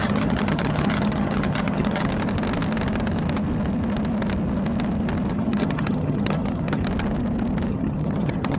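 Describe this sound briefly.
Steady, loud wind rush and road noise picked up by a Tectectec Xpro 1 action camera mounted low on a road bike while riding at speed.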